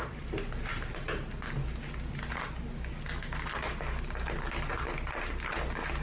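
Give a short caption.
Plastic bubble-mailer packaging crinkling and crackling as it is handled and cut open with scissors. The crackles come irregularly.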